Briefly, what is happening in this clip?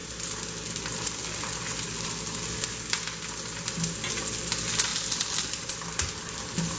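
Onions searing face down in olive oil in a pan over medium-high heat, sizzling steadily with a scatter of small crackles as their cut faces char.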